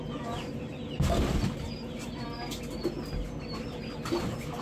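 A chicken's wings flapping in a short loud burst about a second in as it is chased off, with softer flutters later, over the constant high peeping of chicks in the brooders.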